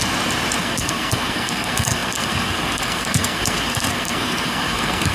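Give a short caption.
Typing on a computer keyboard: quick irregular keystrokes in runs, with short pauses, over a faint steady hum.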